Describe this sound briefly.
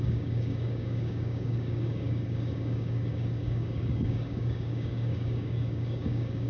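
Steady low hum throughout.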